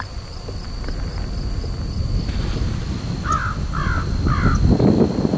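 A crow cawing three times in quick succession about two-thirds of the way through, over wind rumbling on the microphone that gusts louder near the end.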